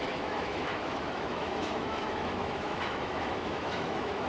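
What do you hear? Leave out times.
Big Thunder Mountain Railroad mine-train roller coaster running along its track.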